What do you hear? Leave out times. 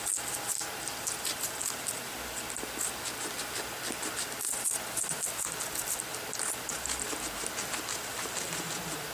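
Guinea pig gnawing and crunching a raw carrot held in a hand.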